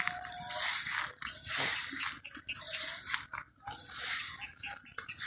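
Young rice plants' leaves rustling and brushing against the phone as it moves through them: a crackly swishing that swells and fades about once a second.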